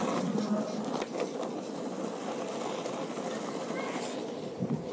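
Small hard wheels rolling over pavement, a steady rolling noise with a few sharp clicks, the strongest about half a second in.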